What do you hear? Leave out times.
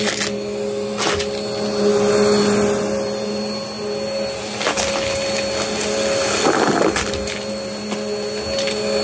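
Small upright vacuum cleaner running steadily on carpet, its motor giving a constant hum with a high whine, and scattered short clicks.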